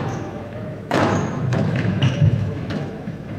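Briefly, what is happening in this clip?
Squash ball being struck with rackets and smacking off the court walls in a rally.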